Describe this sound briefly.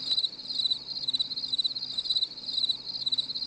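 Crickets chirping in a steady, repeating pulse.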